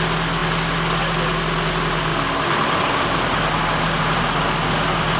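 The snowblower's own D245 four-cylinder diesel runs steadily with a high whine over it. About halfway through its note shifts as the mechanical drive engages and the auger and rotor start spinning with no snow to throw.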